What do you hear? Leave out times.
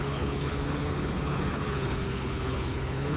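Polaris snowmobile engine running under way on a trail, loud and continuous.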